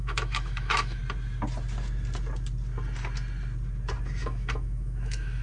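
Scattered plastic clicks and light knocks as the parts of a new Keurig K-Express coffee maker are handled and fitted together, over a steady low hum.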